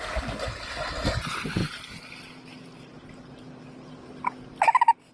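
Water splashing as a person wades fast into a cold lake and plunges in; the splashing dies away after about two seconds. Near the end comes a brief, loud, high-pitched cry, then the sound cuts off abruptly.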